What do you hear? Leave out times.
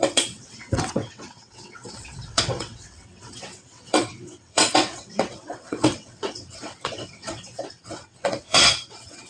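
A screwdriver working a screw on a ceiling fan's mounting fitting: irregular small metallic clicks and scrapes, with a few sharper clicks standing out.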